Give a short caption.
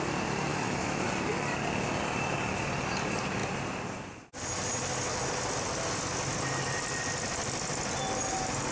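Busy street and market noise.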